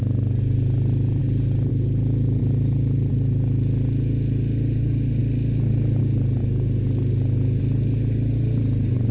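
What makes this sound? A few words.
ATV engine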